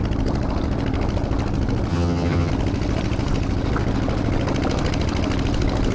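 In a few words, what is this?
engine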